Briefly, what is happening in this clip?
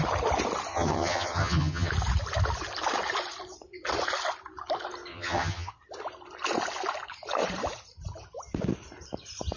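A hooked snakehead thrashing at the water surface on a lure line, making a run of irregular splashes and sloshes.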